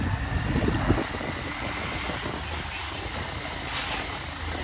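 Ride on a motorcycle along a town street: a steady low rumble of engine and road noise, loudest for the first second and then easing to an even level.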